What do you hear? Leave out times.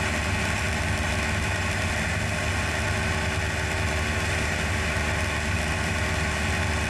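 Propeller aircraft's piston engine and propeller running steadily in cruise flight, a constant loud drone with a strong low hum.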